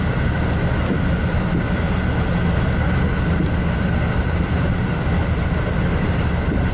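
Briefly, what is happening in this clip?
Passenger train running at cruising speed, heard from inside the car: a steady rumble of wheels on rail, with a faint steady whine above it and a few light clicks.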